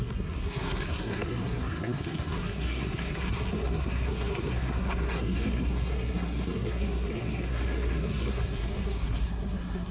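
Water trickling and dribbling over the steady low hum of an idling boat motor, with a few sharp knocks from handling gear in the boat.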